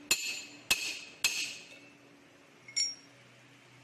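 Hammer blows on the steel wheel hub of an Isuzu Elf truck, knocking at the hub studs to drive them out: three sharp metallic strikes with a ringing tail, about two-thirds of a second apart, then a lighter metal clink about three seconds in.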